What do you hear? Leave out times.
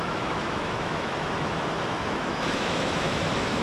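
Fast-flowing mountain river rushing over rocks: a steady water roar.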